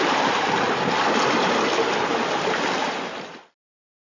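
Small waves lapping against a rocky lakeshore, a steady wash of water with faint splashes, fading out and stopping about three and a half seconds in.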